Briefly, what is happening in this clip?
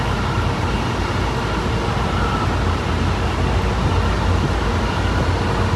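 Honolulu Skyline metro train running at steady speed, heard from inside the front of the car: a constant low rumble of the wheels on the track with a faint, even whine from the electric traction motors.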